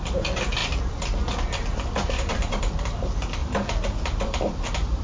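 Marker writing on a whiteboard: a run of small, quick scratching taps and strokes as letters are written.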